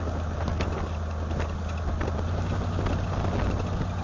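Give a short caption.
Vehicle engine and road noise heard from on board while driving along a street.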